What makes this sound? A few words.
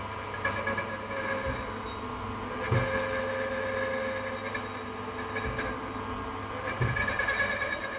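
machinery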